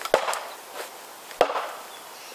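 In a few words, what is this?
wooden maul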